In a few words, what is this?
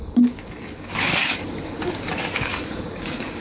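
wrapping paper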